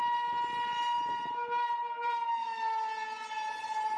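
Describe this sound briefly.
A train's horn sounding one long continuous blast.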